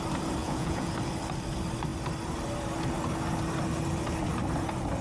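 Miniature steam railway train running: a steady hiss and rumble, with irregular short clicks every second or so.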